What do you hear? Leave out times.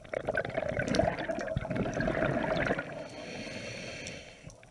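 Underwater scuba breathing.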